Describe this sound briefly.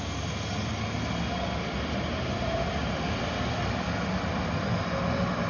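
Road traffic noise.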